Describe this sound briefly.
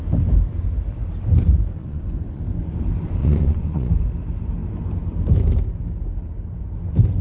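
Steady low road rumble of a car being driven, heard from inside the cabin.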